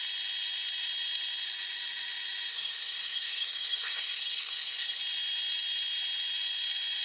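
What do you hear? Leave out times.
Old South Bend lathe turning a cast-iron brake disc while a carbide-tipped tool skims its face, making a steady high-pitched cutting whine.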